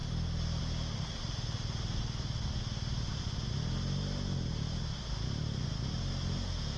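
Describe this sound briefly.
BMW GS adventure motorcycle's boxer-twin engine working through a flooded creek crossing, its revs rising and falling in several swells.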